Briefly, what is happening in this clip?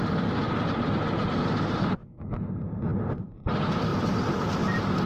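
Eicher tractor's diesel engine running steadily under load while it drives a straw reaper (bhoosa machine) that chops straw and blows it out through its spout, a loud continuous mechanical drone heard from the tractor seat.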